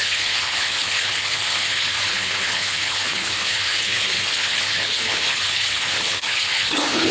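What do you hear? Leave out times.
Pork ribs sizzling steadily in hot oil as they are stir-fried with garlic and chilli, browning in the pan.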